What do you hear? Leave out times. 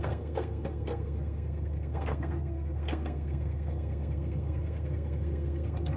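Hitachi hydraulic crawler excavator's diesel engine running steadily as it digs into a hillside. About a dozen short, sharp clanks and knocks are scattered through it as the bucket and boom work the soil.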